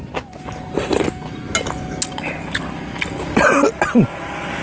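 A man eating with a spoon, small chewing and mouth clicks, then three quick, loud coughs about three and a half seconds in.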